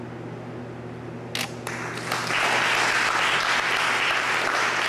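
Audience applause breaking out at the end of a dance performance: a few sharp claps about one and a half seconds in, then full, steady applause from about two seconds on.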